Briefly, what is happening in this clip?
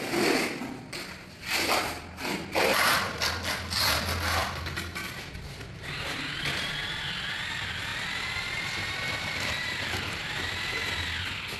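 A steel spreader box and a notched trowel scrape and comb wet cement tile adhesive across a concrete floor in irregular strokes.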